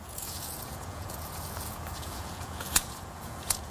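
Steady low outdoor background noise with two short sharp clicks, about three seconds in and again just after, from the helical preformed rods of a splice shunt being snapped into place around a stranded conductor.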